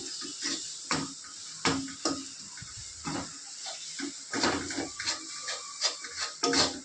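A metal spatula scraping and clinking against a steel kadhai in quick, irregular strokes as spice masala is stirred and fried in oil, over a steady sizzle.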